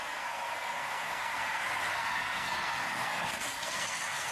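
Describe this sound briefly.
Intermodal freight train wagons rolling past at speed: a steady rush of steel wheels on the rails with a faint high ringing from the wheels.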